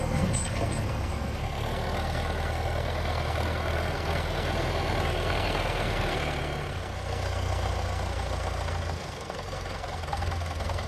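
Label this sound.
diesel engine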